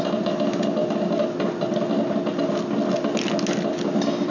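Hands handling a bundle of wire harness cords with plastic plugs, giving light rustling and scattered small clicks, over a steady low background hum.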